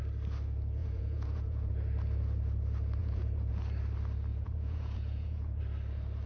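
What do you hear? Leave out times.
Steady low rumble of car engines running on a snowy street.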